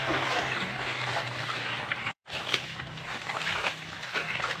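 Creek water trickling and splashing, with many small irregular splashes. The sound cuts out for an instant about halfway through.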